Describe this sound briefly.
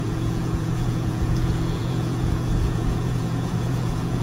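A steady low mechanical hum with a faint hiss underneath.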